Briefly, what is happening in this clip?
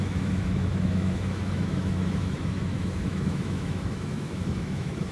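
Kubota tracked rice combine harvester's diesel engine running steadily at working speed while it cuts rice, a low even hum that fades gradually as the machine moves off across the field.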